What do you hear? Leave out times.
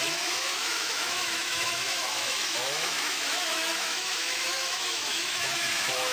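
Several 1/8-scale nitro truggy engines running at once, their high buzzing notes overlapping in a continuous din that keeps rising and falling as they rev up and ease off.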